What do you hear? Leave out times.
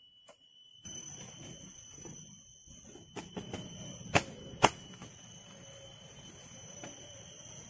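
A steady, high-pitched insect drone.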